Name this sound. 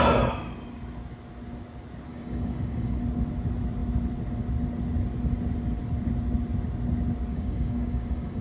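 breathing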